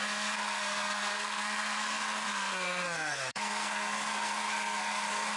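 Electric palm sander running at full speed as it sands a wooden tool handle down to a taper, a steady whining hum over a rasping hiss. About two seconds in its pitch drops for about a second, then it cuts out briefly and comes back steady.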